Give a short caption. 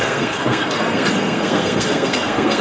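Steam-hauled passenger coaches rolling past on the rails, their wheels clicking quickly over the rail joints with thin high tones of wheel squeal.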